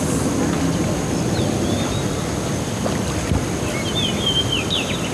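Steady outdoor background noise with a few faint high chirps, and a single soft low knock about three seconds in.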